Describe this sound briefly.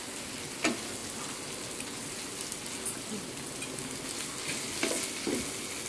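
Moringa drumstick pieces, onion and tomato sizzling in oil in a nonstick frying pan, stirred with a spatula. The spatula knocks and scrapes against the pan now and then over a steady hiss.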